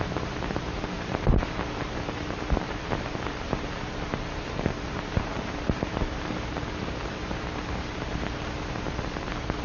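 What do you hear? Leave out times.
Hiss and crackle of an old film soundtrack with no narration: steady hiss, a faint steady hum, and scattered clicks and pops.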